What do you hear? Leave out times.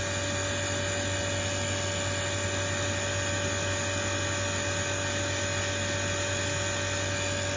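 Vacuum pump running steadily, a motor hum with a high whine, as it evacuates a bell jar over a running Bedini pulse motor.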